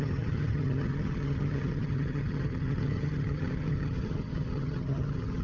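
MV Agusta Brutale motorcycle engine running steadily at low road speed, heard from on the bike, with no revving.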